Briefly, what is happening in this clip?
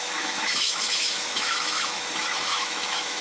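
RV bathroom faucet blown out by the Floë drain-down system's compressed air.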